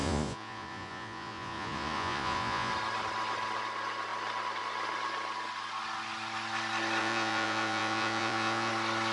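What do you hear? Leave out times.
Cotton candy machine's copper spinner head driven by its motor straight off a battery charger, with no speed controller.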